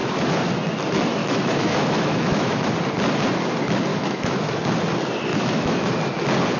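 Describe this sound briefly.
Mascletà.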